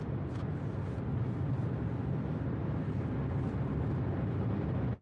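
Steady road and engine noise of a car at freeway speed, heard from inside the cabin. About four and a half seconds in it cuts off abruptly to dead silence.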